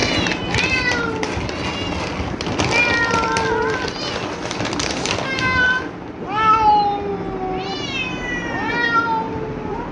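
Several cats meowing over and over, short rising-and-falling meows about one a second, some overlapping.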